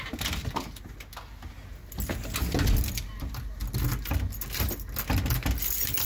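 Irregular clicks, rustles and knocks of a person going out through a door and walking with a hand-held camera. The loudest knock comes about three seconds in.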